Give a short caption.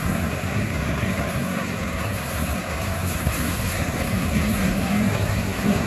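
Motorized HO-scale model railroad turntable turning slowly, its small electric motor giving a steady low hum.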